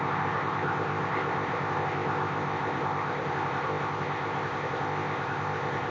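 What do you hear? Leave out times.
Microwave oven running while it heats a banana: a steady electrical hum under even fan noise.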